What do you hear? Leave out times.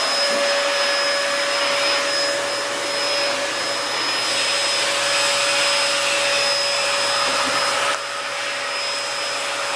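Vacuum cleaner running in the background: a steady whine held at one pitch throughout.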